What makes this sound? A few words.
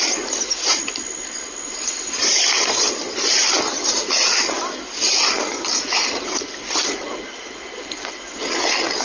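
rustling leaves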